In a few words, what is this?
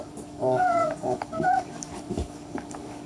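puppy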